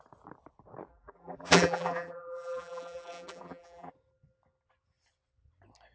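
A single .308 rifle shot about one and a half seconds in, followed by a steady ringing tone that fades out over about two seconds.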